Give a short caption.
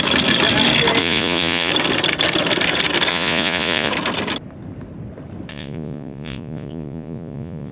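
Anchor chain running out through a Lewmar Tigres windlass and over the bow roller as the anchor is dropped.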